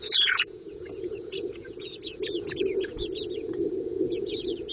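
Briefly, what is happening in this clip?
A flock of young hens chirping and peeping as they feed, a constant stream of short, high calls.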